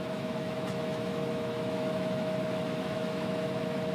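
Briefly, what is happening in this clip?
Jet airliner cabin noise while taxiing: the engines and cabin air run with a steady whine of two held tones over a lower constant drone, heard from inside the passenger cabin.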